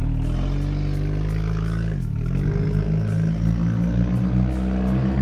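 Off-road 4x4's engine revving up under load, its pitch dipping briefly about halfway through before climbing back and holding high and uneven.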